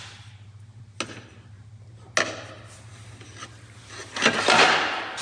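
Metal knocks and clunks as a cylinder liner is handled and set into a bore of a Detroit Diesel 8V92TA block: two single knocks, then a louder cluster near the end that rings on briefly. A steady low hum runs underneath.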